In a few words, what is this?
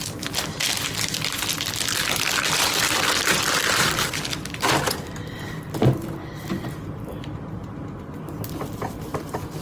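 plastic bag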